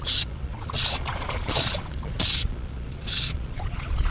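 Fly line being stripped in by hand: five short swishing hisses, one about every three-quarters of a second. A steady low wind rumble on the microphone runs underneath.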